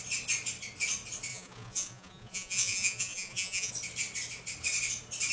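Kenmore gas dryer running with a steady low hum and rapid, high-pitched squeaking that comes in quick clusters of several squeaks at a time. The squeak is the fault that the repair sets out to cure.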